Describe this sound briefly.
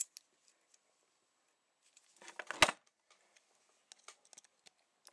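Lock pick and tension wrench working the keyway of a brass Yale 50mm padlock: sparse small metallic clicks and scrapes.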